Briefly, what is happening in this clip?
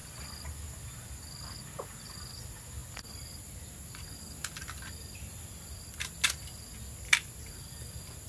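Insects, crickets among them, keep up a steady high-pitched drone, with a short chirp repeating at an even pace. A few sharp clicks break in.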